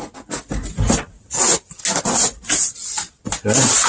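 Cardboard shipping carton handled with gloved hands: a string of short scrapes, rubs and taps as it is turned over, slid on a painted car panel, and its end flap is pulled open.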